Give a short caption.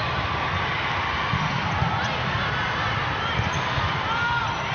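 Indoor volleyball rally echoing in a large hall: the ball being played, shoes squeaking on the court, over a steady din of many voices.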